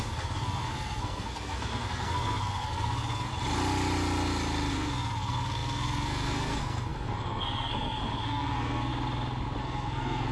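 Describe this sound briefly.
A road vehicle's engine running on the move.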